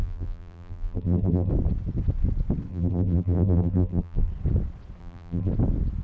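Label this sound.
wind noise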